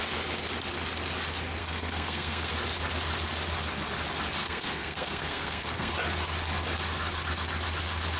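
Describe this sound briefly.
Loose plastic disposable gloves crinkling while a gloved fingertip rubs metallic wax paste onto a painted base, a soft irregular rustle that comes louder in spells, over a steady low hum.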